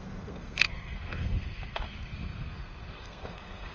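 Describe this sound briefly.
Wind buffeting the microphone over water lapping against a small fishing boat, with a few scattered sharp clicks and knocks.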